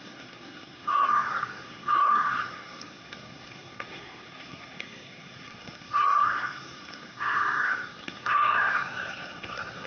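A bird calling five times, each a short arching call: two about a second apart, then three more a few seconds later.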